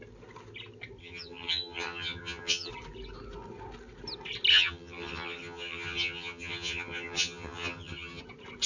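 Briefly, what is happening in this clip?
Budgerigars shuffling in a nest box of wood shavings: scratchy rustling and light clicks, with short high chirps here and there, over a faint steady hum.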